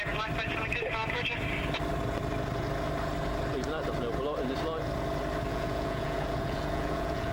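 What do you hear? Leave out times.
Outboard engine of a small inflatable rescue boat running steadily under way, a constant droning note.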